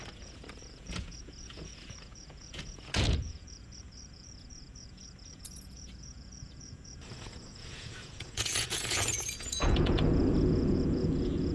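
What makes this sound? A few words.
car door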